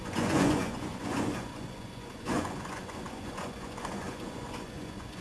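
Radio-controlled 1/6-scale Marder III tank running its electric drive motors and working its tracks over wooden decking as it turns on the spot, a steady mechanical whir with louder scraping surges about a half, one and a half and two and a half seconds in.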